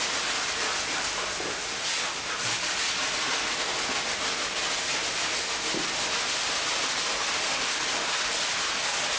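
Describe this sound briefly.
A small cloth dampened with turpentine rubbing back and forth over the painted surface of a canvas, wiping excess oil paint off a dry underlayer: a continuous run of quick scrubbing strokes.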